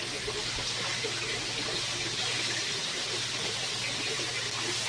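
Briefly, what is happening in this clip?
Marinated chicken fillets sizzling on an electric grill plate: a steady hiss, with a faint low hum underneath.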